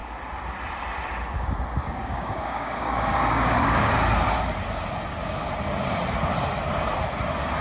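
A CrossCountry High Speed Train passing beneath: the Class 43 diesel power car builds to its loudest about three and a half seconds in, then the coaches follow with a steady rumble over the rails.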